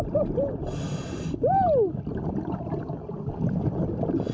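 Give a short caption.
Scuba regulator breathing underwater.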